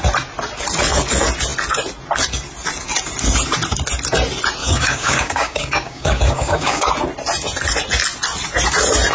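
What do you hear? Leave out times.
A dog chewing and crunching cucumber close to a microphone: irregular crunches and wet mouth sounds in bouts.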